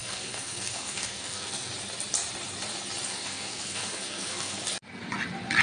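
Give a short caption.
Egg mixture cooking in a pan without oil.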